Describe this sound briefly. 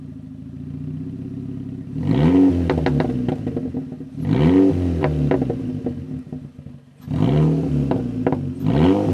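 A 2007 Ford Focus ZX3's 2.0-litre four-cylinder engine, heard through its dual-tip exhaust, idles steadily just after being started.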